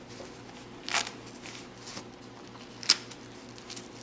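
Cloth diaper cover being fitted and fastened over a folded prefold diaper: soft fabric handling, a short rustle about a second in, and a brief sharp click about three seconds in.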